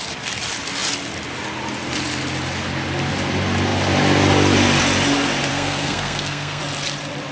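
A motor vehicle passing by: its engine hum and tyre noise grow to their loudest about halfway through, then fade. Light knocks of yams being handled come near the start and end.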